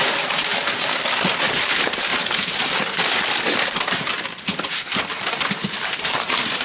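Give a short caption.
Newspaper crinkling and rustling as English bulldog puppies scramble and play-fight on it, with now and then a short puppy vocal sound.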